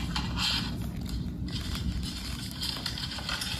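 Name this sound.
handling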